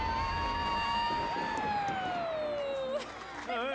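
A long, high held vocal cry that holds one pitch, then slides down over the second half, over the low rumble of a bowling ball rolling down the lane in the first part. Excited voices break in near the end.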